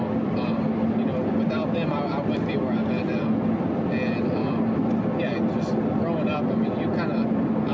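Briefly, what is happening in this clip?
A man talking inside a moving car's cabin, over a steady engine and road drone.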